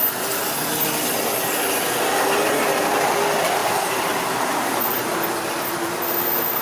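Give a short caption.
OO gauge model diesel locomotive running slowly along the track: its small electric motor whirring steadily with the wheels running on the rails.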